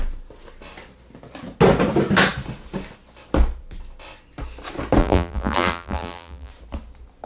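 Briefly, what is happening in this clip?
Cardboard packaging being handled by hand: irregular rustles, scrapes and light knocks as a case is opened and boxes are set down.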